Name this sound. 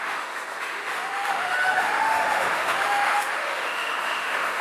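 audience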